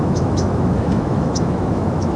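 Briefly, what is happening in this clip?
Steady low rumble of outdoor background noise, with a few faint, short, high chirps scattered through it.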